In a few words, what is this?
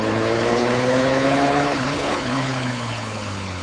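motorcycle engine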